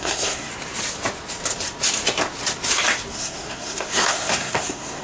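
Paper and plastic packaging rustling and crinkling in irregular short crackles as a wrapped, rolled print is handled and a paper sheet is pulled free.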